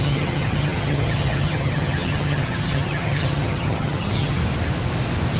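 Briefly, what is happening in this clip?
Outdoor evening ambience.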